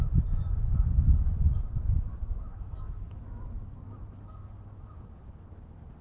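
Geese honking faintly in the distance, under a low rumble on the microphone that is loudest in the first two seconds and then fades away.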